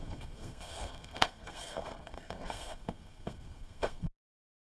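Close rustling handling noise with a few sharp clicks, cutting off abruptly about four seconds in.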